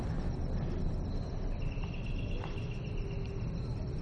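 Crickets chirping steadily in night ambience over a low background rumble, with a light click about two and a half seconds in.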